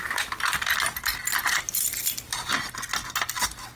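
A ring of keys jangling and clicking as a key works the lock of a Simplex 2099-9754 fire alarm pull station to close it. Irregular metallic clicks and jingles, busiest in the first two seconds, then sparser.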